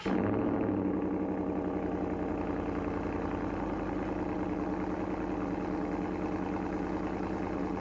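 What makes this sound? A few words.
truck exhaust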